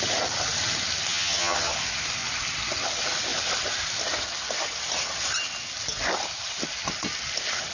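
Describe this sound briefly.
Whole quails sizzling in hot spiced oil in a metal wok, with a spatula stirring and scraping them against the pan.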